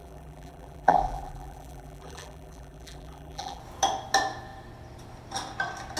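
Sparse light taps and plucks with plant stalks and leaves on a violin and glass bowls, each giving a brief ringing tone. One louder tap comes about a second in, then a cluster of five or so lighter ones in the second half.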